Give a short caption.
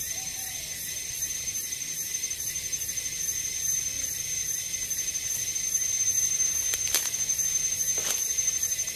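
Forest insects droning.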